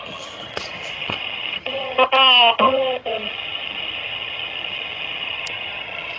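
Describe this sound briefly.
Ghost-box radio app playing from a tablet's speaker.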